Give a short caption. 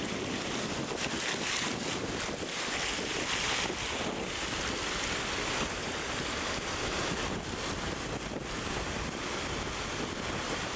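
Small ocean waves washing in over a rocky shoreline, with wind buffeting the microphone: a steady, unbroken rush.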